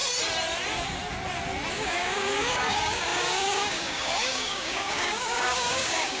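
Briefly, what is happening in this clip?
Several 1/8-scale nitro RC truggies racing together, their small two-stroke glow engines whining and rising and falling in pitch as they accelerate and back off around the track.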